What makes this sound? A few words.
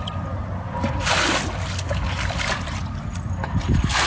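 poured water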